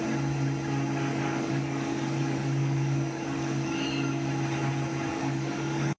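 3018 desktop CNC router's spindle running with an engraving bit cutting into wood: a steady motor hum and whine. The sound cuts out for an instant near the end.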